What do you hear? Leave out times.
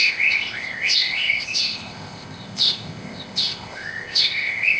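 Small garden songbirds singing and calling.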